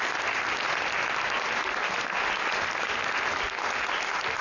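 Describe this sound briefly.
Audience applause: many hands clapping in a dense, even patter at a steady level.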